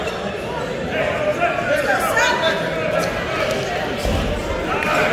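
Voices talking and calling out in an echoing gym, with scattered dull thumps and a low thud about four and a half seconds in.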